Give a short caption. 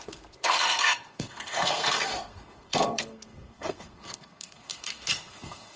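Metal dishes and a stainless steel tray clattering and scraping as they are washed by hand in a basin.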